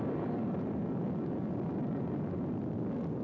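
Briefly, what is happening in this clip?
Atomic bomb blast rumble: a loud, steady roar that starts abruptly just before and slowly fades away.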